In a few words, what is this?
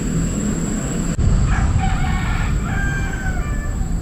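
rooster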